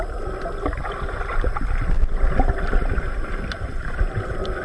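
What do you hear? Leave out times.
Muffled underwater sloshing and rumbling of water, heard through a GoPro's waterproof housing just below the surface, swelling and easing irregularly.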